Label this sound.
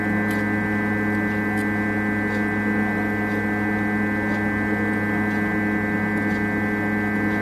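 hot air station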